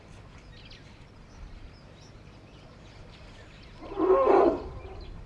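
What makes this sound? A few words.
elephant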